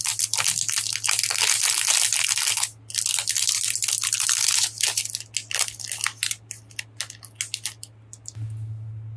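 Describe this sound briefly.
Plastic cone bags of water beads crinkling in the hands, and water beads pouring out of a cut bag onto a bowl full of beads.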